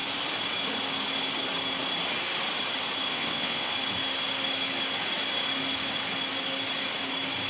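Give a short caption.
Steady factory-hall machinery noise.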